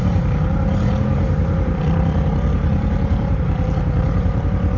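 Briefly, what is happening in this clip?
Polaris RZR side-by-side's engine running steadily at low revs, its note wavering slightly, heard from inside the cab.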